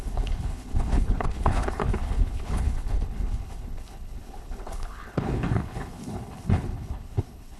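Aerial firework shells bursting: scattered crackling pops, then two sharp bangs about five and a half and six and a half seconds in, the first the loudest, over a steady low rumble.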